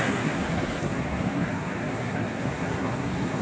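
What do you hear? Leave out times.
Storm waves crashing against a seawall and terrace.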